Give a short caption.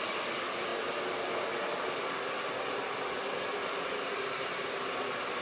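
Handheld hair dryer blowing steadily on the hair, a continuous airy whir.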